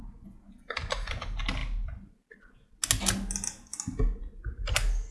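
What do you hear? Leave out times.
Computer keyboard typing in several short bursts of keystrokes.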